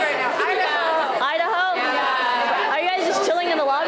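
Loud chatter of several voices talking over one another, with no single clear speaker.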